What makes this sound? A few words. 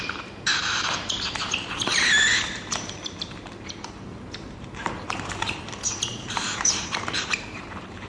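cockatiel chick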